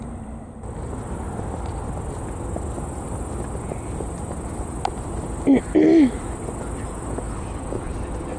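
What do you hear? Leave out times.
Crickets chirring in a steady high-pitched drone over low outdoor background noise.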